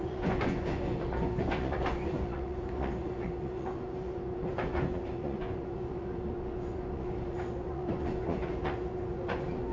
from LuzhuStation toGangshan Station, Trains traveling, Train crossing, Train broadcast message, Sony ECM-MS907, Sony Hi-MD MZ-RH1
路竹區 (Lujhu), 高雄市 (Kaohsiung City), 中華民國, 29 March 2012